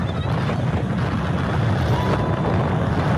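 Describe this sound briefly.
Wind buffeting the microphone on a moving two-wheeler: a loud, steady low rumble of rushing air, with the ride's road and engine noise mixed underneath.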